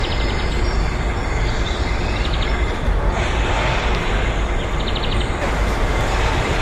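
Outdoor park ambience: a faint, steady low rumble with a bird's short, rapid trills repeating every two to three seconds.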